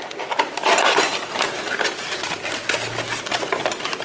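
A small cardboard box being opened and its paper wrapping handled: crackling, rustling and scattered clicks, loudest a little over half a second in.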